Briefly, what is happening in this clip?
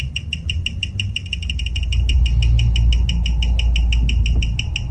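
Freshly serviced AS 1916 automatic watch movement running, its balance beating in a fast, steady tick.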